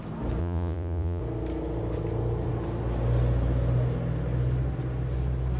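Small motorcycle engine running at a steady idle, coming in about half a second in, after a few light clicks and knocks.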